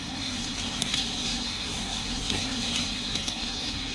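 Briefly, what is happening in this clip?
Yamaha Cygnus scooter's small single-cylinder engine cruising at a steady pitch, with a steady hiss and scattered light clicks.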